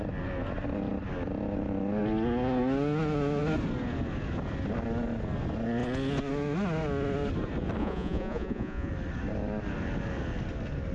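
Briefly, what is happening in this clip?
Off-road motorcycle engines revving up and down in short repeated bursts.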